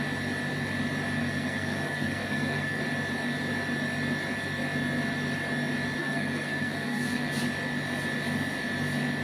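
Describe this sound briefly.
Steady drone of a running machine.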